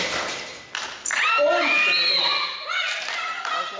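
A basketball thuds against the rim at the start, and about a second in there is a sharp knock of the ball on the hard gym floor. Then players shout loudly for about two seconds.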